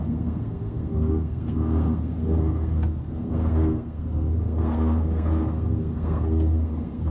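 Ride noise of a four-seat Müller gondola cabin travelling along the haul rope: a steady low rumble with a droning hum that swells and fades every half second or so, and three sharp clicks.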